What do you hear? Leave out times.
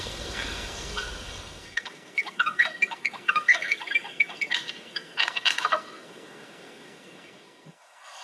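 Wattlebirds calling with harsh, guttural notes.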